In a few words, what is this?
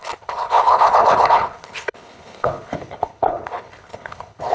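hand saw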